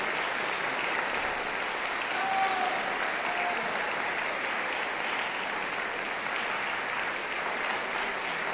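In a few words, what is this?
applause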